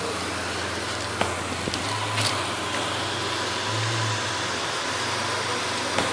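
Lamborghini Aventador SV's V12 idling steadily with a low hum, its pitch lifting slightly for brief spells a couple of times. A few faint clicks sound over it.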